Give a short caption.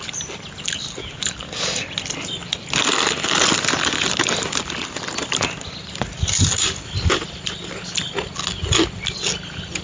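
Crinkling of a foil-lined snack packet and crunchy chewing of snacks, in short bursts with scattered clicks between them.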